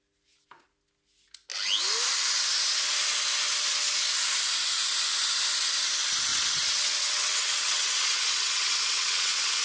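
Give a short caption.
A few light handling clicks.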